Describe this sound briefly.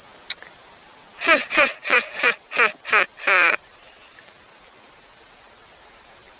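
Steady high chirring of crickets throughout.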